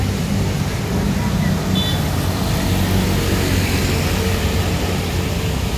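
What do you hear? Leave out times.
City street traffic on a wet road: a steady low hum of motorcycle and car engines with road noise.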